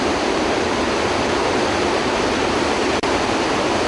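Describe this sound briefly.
Floodwater pouring out under the open spillway gates of a large dam and churning in the basin below: a loud, steady rush of water. It is a major flood release.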